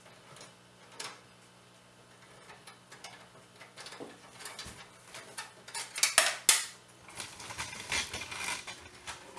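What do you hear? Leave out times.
Light metal clicks and clinks as the metal expansion-slot covers on the back of a PC case are worked loose and pulled off.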